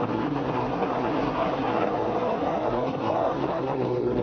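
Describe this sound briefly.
Ducati Monster 1100 EVO's air-cooled L-twin engine under hard track riding, its pitch climbing and dropping again and again as it accelerates out of corners and shifts, with wind rush over the onboard microphone.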